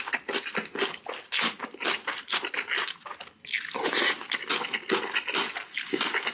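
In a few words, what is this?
chewing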